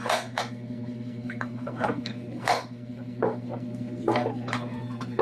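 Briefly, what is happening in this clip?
Hard plastic parts of a Yoboo baby high chair knocking and clicking against each other as the seat shell is handled and fitted, in irregular taps with a handful of sharper, louder knocks. A steady low hum runs underneath.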